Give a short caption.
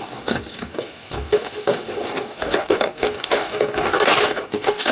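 Small cardboard CPU retail box being handled and opened: scattered taps and sharp clicks of cardboard.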